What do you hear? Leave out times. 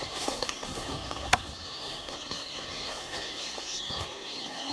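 Rustling and brushing of people moving on foot through tall dry grass.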